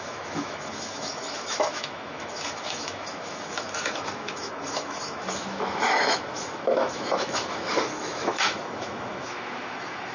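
Small handling noises of thin veneered panels being moved and pressed on a wooden workbench: light scrapes, rustles and taps, with a few sharper knocks in the second half.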